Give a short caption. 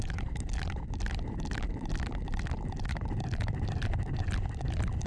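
Close-miked ASMR 'helicopter' trigger.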